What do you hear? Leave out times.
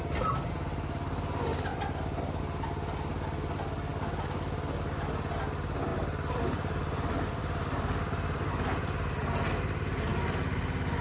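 Small engine of a pipe-rail crop-clearing machine running steadily as it winds up spent tomato plants, its tone shifting a couple of times.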